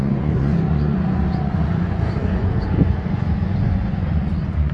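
Street noise with a motor vehicle engine running steadily, a low even hum, and a single short knock about three seconds in.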